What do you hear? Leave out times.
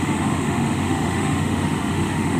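Malkit combine harvester running steadily while cutting a standing rice crop, its engine and machinery giving one continuous, unbroken drone.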